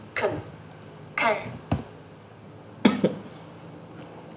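Three short voice sounds, each falling quickly in pitch, about a second apart, with a sharp click between the second and third.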